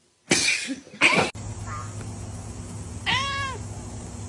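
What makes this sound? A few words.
cat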